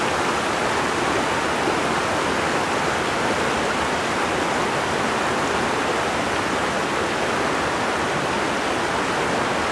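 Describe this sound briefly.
Steady rush of flowing river water, an even unbroken roar that holds at one level throughout.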